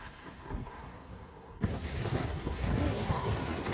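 A sled sliding fast down a packed snow trail: a steady hiss of the sled on snow mixed with wind rushing over the microphone, which gets suddenly louder a little under two seconds in.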